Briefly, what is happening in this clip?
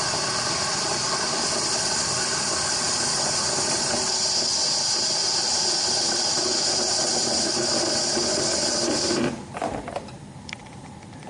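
De'Longhi EC145 espresso maker's steam wand hissing steadily.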